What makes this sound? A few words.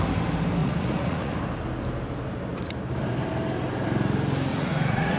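car engine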